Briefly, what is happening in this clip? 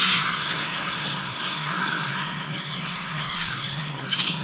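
Evening outdoor ambience: a steady high-pitched insect trill under scattered short bird chirps.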